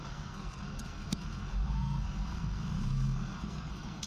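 Steady low background rumble that swells about two seconds in, with a few faint clicks.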